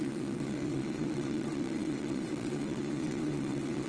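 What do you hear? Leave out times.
Steady cabin noise inside a Boeing 737-800 in flight: the constant low drone of its CFM56 turbofans and the airflow over the fuselage, unchanging throughout.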